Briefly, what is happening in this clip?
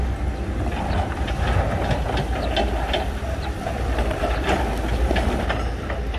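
Heavy crawler bulldozer at work.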